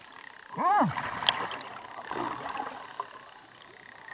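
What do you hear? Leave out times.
Scuba diver breathing underwater through a regulator.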